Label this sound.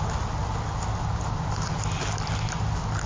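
crinkling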